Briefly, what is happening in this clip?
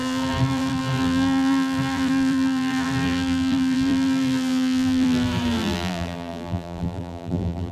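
Multirotor drone's propellers and motors running with a steady, loud buzzing hum.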